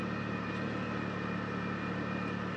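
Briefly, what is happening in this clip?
Side-by-side UTV's engine running at a steady, unchanging pitch while cruising along a trail, a constant drone with several steady higher tones above it.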